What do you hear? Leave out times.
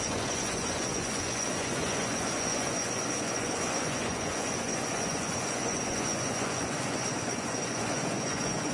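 Sikorsky S-64 Skycrane heavy-lift helicopter hovering with a slung load, its twin turboshaft engines and rotor making a loud steady noise.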